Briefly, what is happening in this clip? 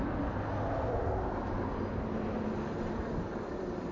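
Steady wind and road noise from riding a Hiboy P6 fat-tire electric bike on pavement under pedal assist: air rushing over the microphone and the fat tyres rolling, loudest in the low range.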